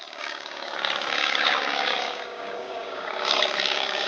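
A steady engine drone fading in after a moment of silence, swelling a little near the end. It was laid over the closing card.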